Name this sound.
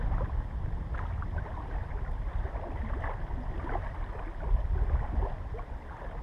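water splashing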